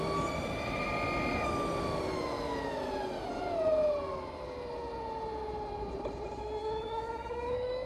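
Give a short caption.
2020 Harley-Davidson LiveWire electric motorcycle's drive whine, a siren-like tone with several overtones that rises and falls with road speed.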